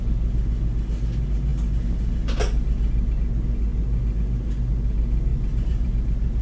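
Glassworking bench burner torch flame running with a steady low rumble, and one sharp click about two and a half seconds in.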